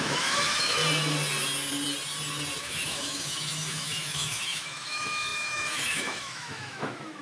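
Handheld angle grinder with an abrasive disc spinning up and grinding stainless steel tube, a steady high whine over a hiss, with a brief easing off about four and a half seconds in. It winds down near the end, its whine falling in pitch.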